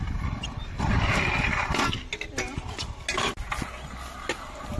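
Skateboard rolling with a low rumble, then two sharp clacks of the board, about two seconds in and again about a second and a half later, as a trick is tried on flat ground.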